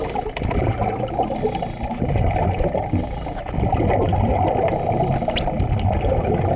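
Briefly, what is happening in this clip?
Pool water heard underwater.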